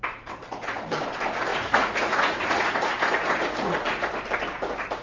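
Audience applauding, starting suddenly just after the start and tailing off near the end.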